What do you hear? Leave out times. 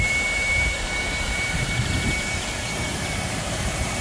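Numatic Henry-family tub vacuum cleaner running, its motor giving a steady whine over rushing air.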